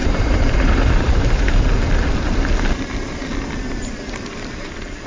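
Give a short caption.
Electric mountain bike ridden with its motor off, its tyres rolling over mud and dirt track with scattered clicks and rattles from the bike and stones, over a low rumble.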